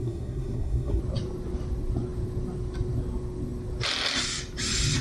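Cordless power tool run in two short bursts about four seconds in, a longer one then a shorter one, driving 10 mm bolts on the front of an engine block.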